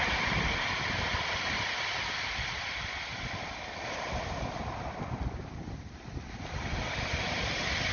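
Sea waves breaking and washing up a pebble beach, the surf swelling loud twice with a brief lull about two-thirds of the way through. Wind rumbles on the microphone underneath.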